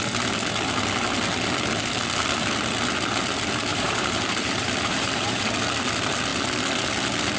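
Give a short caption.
Supercharged, nitromethane-burning fuel altered dragster engines idling steadily on the track before a run.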